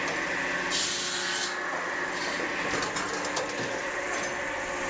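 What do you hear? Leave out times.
Japa 700 firewood processor running steadily, driven through its PTO shaft, as a log is fed along the infeed.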